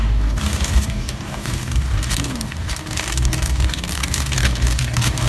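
Clear plastic bag of meatballs crinkling and rustling as hands knead and lift it in a basin of water, a dense run of small crackles, over a low steady rumble.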